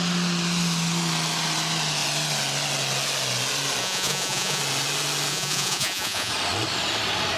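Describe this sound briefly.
Turbocharged diesel engine of an International hot farm pulling tractor at full throttle under the sled's load.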